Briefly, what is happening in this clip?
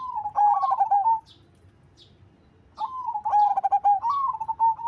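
Zebra dove (perkutut) singing.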